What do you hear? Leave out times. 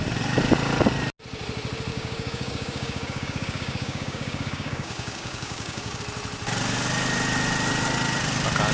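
Vehicle engine idling steadily.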